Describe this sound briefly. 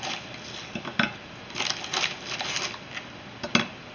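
Square strawberry cookies being set down one at a time in a glass baking dish: a few light taps on the glass, between bouts of crinkling from the cookie packet.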